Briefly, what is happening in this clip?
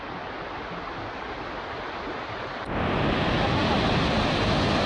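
Water rushing in a shallow rocky creek.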